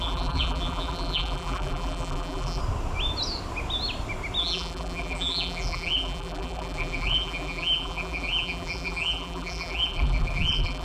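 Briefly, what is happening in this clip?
Male narcissus flycatcher singing.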